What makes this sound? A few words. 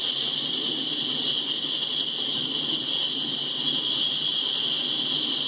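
freight train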